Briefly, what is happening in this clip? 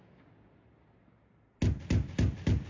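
Bradley fighting vehicle weapons firing on a range.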